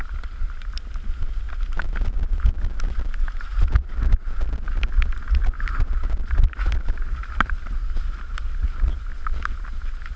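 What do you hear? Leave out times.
Mountain bike descending a rough dirt trail at speed: wind rumbling on the camera's microphone, with frequent sharp rattles and knocks from the bike jolting over rocks and ruts.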